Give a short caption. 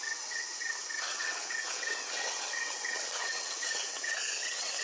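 Forest ambience.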